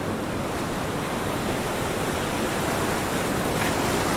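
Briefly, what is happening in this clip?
Waves washing in.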